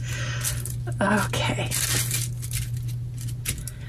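Flat paintbrush spreading Mod Podge over a papered board: soft, scratchy brush strokes on paper, with a short vocal sound about a second in.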